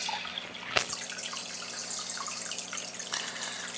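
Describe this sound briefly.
Aquarium filter water trickling and dripping into the tank over a steady pump hum, with scattered drips.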